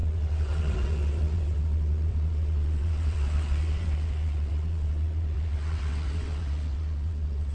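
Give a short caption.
A steady low machine hum.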